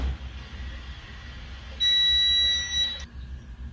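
Handheld stud and metal finder in metal mode giving one steady, high-pitched beep about two seconds in, lasting about a second: its signal that it has picked up metal under the wall surface.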